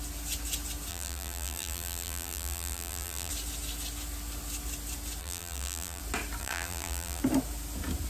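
Salad being finished in a glass baking dish: a faint light pattering in the first half as sesame seeds are sprinkled over the greens, then two sharp clicks of chopsticks against the glass about six seconds in, followed by duller knocks and rustling as the seasoned leaves are tossed.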